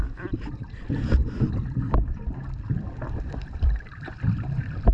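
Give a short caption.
Underwater scuba-dive sound.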